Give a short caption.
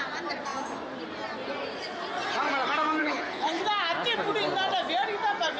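Several people talking at once: overlapping chatter of a crowd of guests, with no one voice standing out.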